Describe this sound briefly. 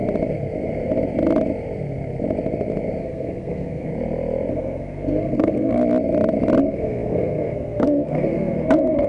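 Enduro dirt bike engine running under the rider, muffled, its pitch rising and falling over and over as the throttle is worked along a trail. Many short knocks and clatters from the bike going over rough ground run through it.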